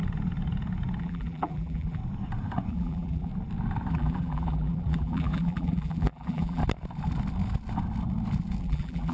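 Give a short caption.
Wind buffeting and road rumble on a GoPro action camera's microphone as a mountain bike rides along a paved street, with motor traffic passing.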